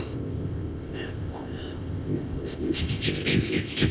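Mostly near silence; from about halfway in, a faint run of quick scratchy strokes as a kitchen knife starts cutting into a halved dragon fruit on a plate.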